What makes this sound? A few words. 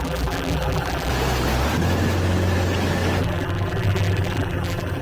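boat engine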